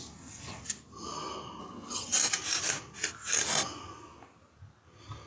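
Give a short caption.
Air rifle being handled and reloaded: faint rustling.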